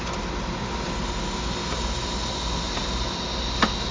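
Steady low background rumble with a faint steady whine, and one sharp click near the end as a plastic drawer fitting is handled.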